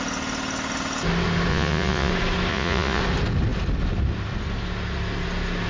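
Engine of a lifted Nissan Safari (Patrol Y60) running at a steady speed. About a second in, the sound cuts to a deeper, louder engine note, which wavers briefly near the middle and then settles again.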